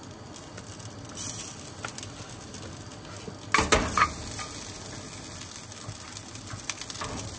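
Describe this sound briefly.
Food sizzling in a frying pan.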